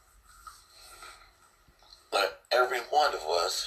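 Speech: after a quiet stretch of about two seconds, a man's voice starts speaking.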